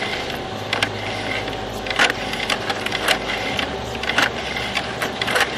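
Drain inspection camera rig at work: irregular sharp clicks and knocks, about one to two a second, over a steady hum with faint steady tones.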